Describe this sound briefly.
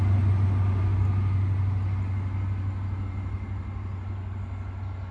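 Class 43 HST diesel train running past, its Mk3 coaches rolling by with a steady low engine drone.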